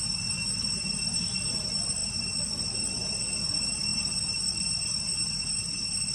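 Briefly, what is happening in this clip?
Steady forest ambience.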